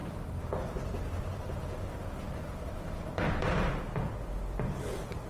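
Chalk knocking sharply against a chalkboard during writing: a few separate taps, the loudest group a little past halfway.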